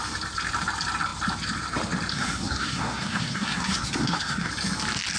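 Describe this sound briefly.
Green neem and custard-apple leaf decoction being ladled from a large pot and poured into metal buckets, liquid splashing and trickling.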